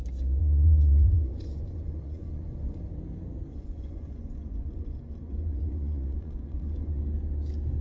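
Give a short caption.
Steady low road and engine rumble inside a moving car's cabin.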